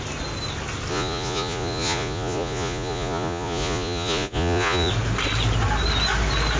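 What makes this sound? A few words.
wok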